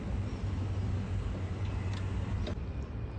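Steady low outdoor rumble with a few faint chirps and clicks; the sound changes abruptly about two and a half seconds in.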